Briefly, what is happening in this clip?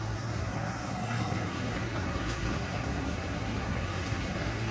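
Yanmar ViO40-2 mini excavator's diesel engine running as the machine digs, its note dipping and rising as the hydraulic arm and bucket work. A few sharp knocks come through over the engine.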